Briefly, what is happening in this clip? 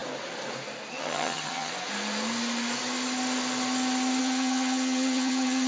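Countertop blender blending a cauliflower and roasted red pepper dip.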